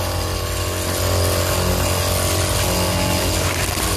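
Motorized 20-litre disinfectant sprayer running steadily, a low pump hum under the hiss of spray from the wand. A short click near the end.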